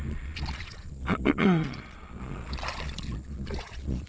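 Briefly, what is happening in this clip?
Wind rumbling on the microphone over water noise around a kayak.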